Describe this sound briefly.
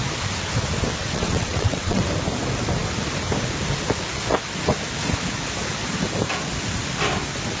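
Typhoon wind and driving rain: a dense, steady rush of noise with the wind buffeting the microphone.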